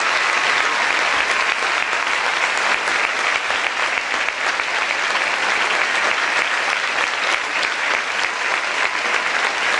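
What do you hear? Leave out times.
An audience applauding at length, many hands clapping together without a break.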